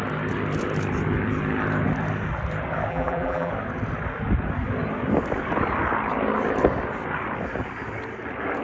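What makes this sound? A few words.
aircraft engine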